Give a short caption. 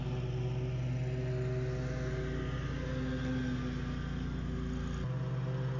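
Small petrol engine of lawn-care equipment running steadily.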